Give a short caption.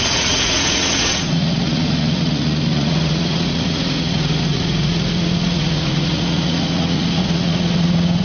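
Knocks and clatter of tools handled on a sheet-metal furnace cabinet.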